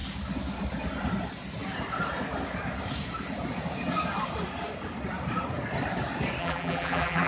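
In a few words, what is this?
freight train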